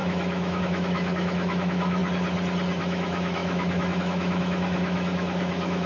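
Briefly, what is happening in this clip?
Large band sawmill running with a steady machine hum.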